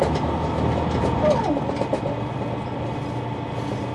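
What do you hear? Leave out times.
Caterpillar C9 diesel engine and ZF automatic transmission of a Neoplan AN459 articulated transit bus, heard from the rear seats while the bus is under way.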